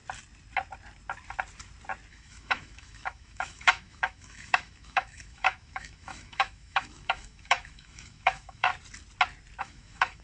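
Water buffalo tearing and chewing water plants, heard as a quick series of sharp crunching clicks, about two to three a second, that thin out near the end.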